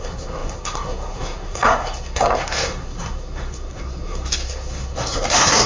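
A beagle whimpering while it paws and mouths a rubber balloon. There are a few louder, sudden sounds: a sharp one about one and a half seconds in, a smaller one just after, and a longer one around five and a half seconds in.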